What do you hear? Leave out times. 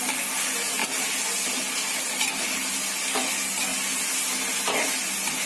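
Chicken pieces sizzling steadily in hot oil in a metal kadhai, stirred with a perforated metal spatula that scrapes and knocks against the pan now and then.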